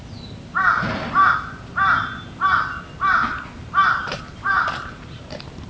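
A crow cawing seven times in a steady series, about one caw every two-thirds of a second.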